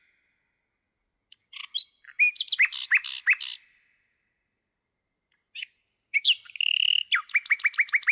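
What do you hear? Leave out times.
Common nightingale singing.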